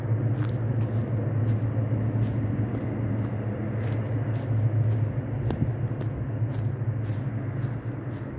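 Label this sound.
footsteps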